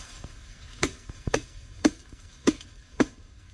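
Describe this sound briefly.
A knife chopping into a nipa palm fruit head.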